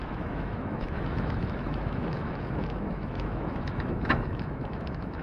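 Steady wind buffeting the microphone of a camera mounted on a moving bicycle, over low road rumble, with faint scattered ticks. A single sharp click sounds a little over three and a half seconds in.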